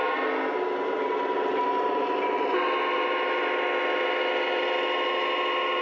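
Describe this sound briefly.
An O scale model diesel locomotive's onboard sound system blowing its multi-chime horn in long steady blasts, the chord changing a few times as the train approaches.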